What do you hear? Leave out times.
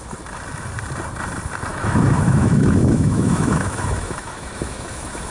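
Wind rushing over the microphone of a moving skier, with the hiss of skis sliding on packed snow.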